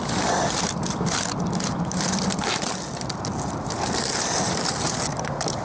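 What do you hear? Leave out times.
Dry leaf litter and twigs crackling and crunching.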